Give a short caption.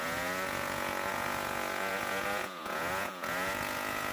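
Old two-stroke chainsaw running at low speed.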